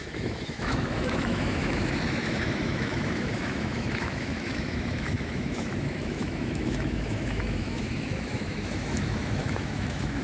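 Wind buffeting the microphone as a steady low rumble, with a brief thump just after the start.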